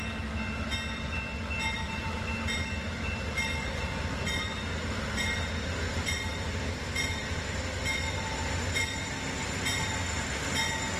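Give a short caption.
An Amtrak GE P42DC diesel locomotive approaches and passes with its engine running.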